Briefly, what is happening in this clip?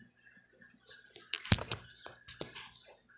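Teacup Chihuahua puppy's claws scrabbling and pattering on a laminate floor as it runs about, with scattered sharp knocks.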